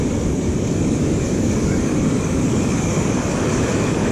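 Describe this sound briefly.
Rough ocean surf breaking and whitewater foaming around the wader, with wind buffeting the microphone.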